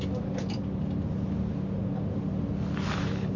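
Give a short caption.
Steady low machinery hum of a ferry's car deck, heard from inside a small car, with a few sharp clicks and short hissing bursts over it.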